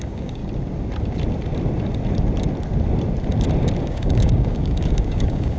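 Wind buffeting a helmet-mounted camera's microphone and mountain-bike tyres rolling over a dirt trail during a fast downhill descent, with scattered clicks and rattles from the bike. It grows a little louder about halfway through.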